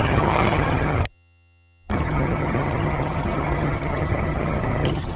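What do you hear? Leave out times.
Steady engine and road noise of a moving car, as heard from inside the cabin through a dashcam's microphone.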